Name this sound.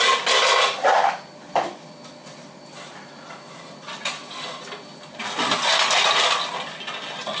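dog bowl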